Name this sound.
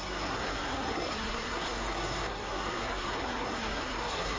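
cricket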